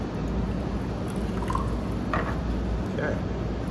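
Club soda being poured from a plastic bottle into a glass tumbler, a quiet running, fizzing pour.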